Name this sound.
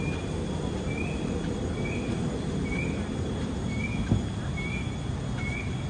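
bird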